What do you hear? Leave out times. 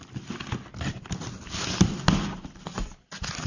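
Cardboard shipping box being torn open by hand.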